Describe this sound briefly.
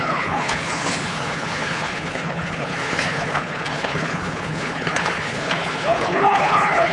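Ice hockey game sound: voices shouting from the bench and stands, over sticks and puck clacking sharply on the ice. A steady low hum runs underneath.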